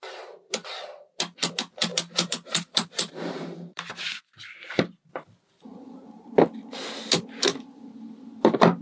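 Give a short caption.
Small magnetic balls clicking and snapping together, in irregular runs of sharp clicks with short pauses between, as pieces are joined one after another.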